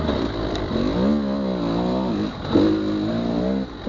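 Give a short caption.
2017 KTM 150 XC-W's two-stroke single-cylinder engine being ridden on trail.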